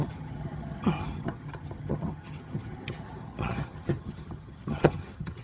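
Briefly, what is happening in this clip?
Rustling and scattered knocks of a car's carpeted boot trim panel being pushed and tucked into place by hand.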